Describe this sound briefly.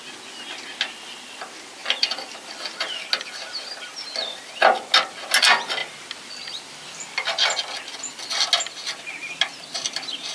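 Plastic trailer wiring connector with a spring-loaded cover being handled and worked into its steel mounting bracket, with the wires pulled through it.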